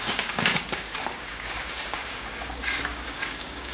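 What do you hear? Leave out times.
Crinkling and rustling of a clear plastic food packet handled by gloved hands.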